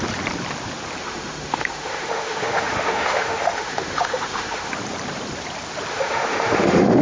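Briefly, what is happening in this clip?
Water washing and splashing along the hull of a sail-driven kayak, with wind buffeting the microphone.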